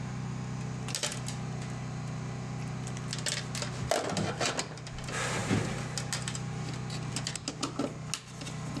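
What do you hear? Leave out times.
Small clicks, taps and scrapes of hand tools, wire strippers and a screwdriver, working copper wires into breaker terminals in a metal breaker panel, irregular and scattered throughout, over a steady low hum.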